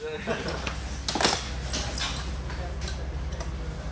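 Workshop noise in a rally service tent: several sharp knocks and clinks of tools and equipment over a steady low hum, with indistinct voices.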